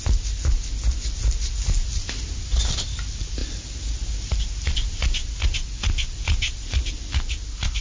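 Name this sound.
foot massage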